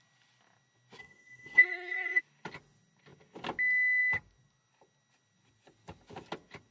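Toyota Corolla instrument-cluster warning chime: two steady beeps about two seconds apart, each just over half a second long, warning that the selector must be in P to start the engine. Soft clicks of the cabin controls come between and after them.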